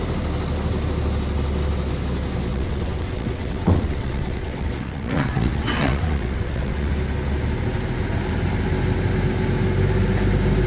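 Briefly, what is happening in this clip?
Heavy-haulage truck diesel engines running at low speed, pulling a multi-axle low-loader with a locomotive aboard, the drone growing louder as the rig comes closer.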